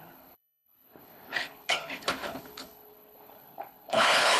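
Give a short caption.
A few sharp metal knocks and clicks as a steel bar is handled against a steel bandsaw stand.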